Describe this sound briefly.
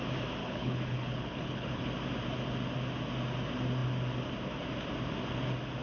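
Peat loading plant machinery running steadily, with a low droning hum that swells and fades unevenly.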